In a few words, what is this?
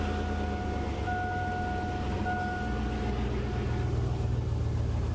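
truck engine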